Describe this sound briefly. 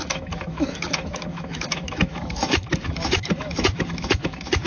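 A 12 HP single-cylinder Lister-type diesel engine belt-driving a water pump, hand-cranked and catching.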